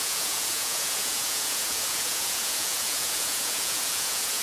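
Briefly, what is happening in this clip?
Waterfall.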